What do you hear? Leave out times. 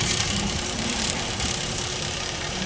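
An engine running steadily, with a constant low hum and a wash of noise over it.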